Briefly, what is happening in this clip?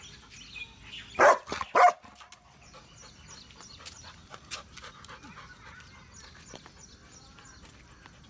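A Rottweiler barking on a guard command.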